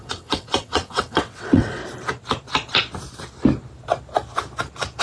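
Quick, rhythmic dabbing strokes of a small ink applicator against the edge of a cardstock panel, about five a second, as ink is worked around the border. A few soft thumps come in among the strokes.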